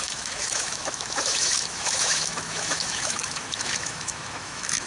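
Pond water lapping and sloshing at a camera held at the waterline, with fine trickling crackles. A single sharp knock comes near the end.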